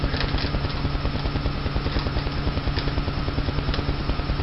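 Steady low electrical hum with hiss: room tone. A couple of faint ticks come about halfway through.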